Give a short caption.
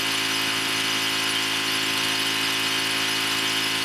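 Pressure washer running steadily: a constant machine drone under the hiss of the high-pressure water spray.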